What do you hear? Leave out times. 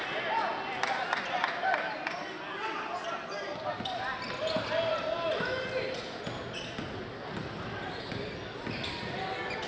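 Basketball game sound in a gym: a crowd talking and shouting while a basketball is dribbled and bounces on the hardwood court.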